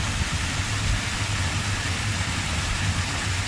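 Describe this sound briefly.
Small rocky stream tumbling over boulders into a pool: a steady rush of flowing water with a low rumble.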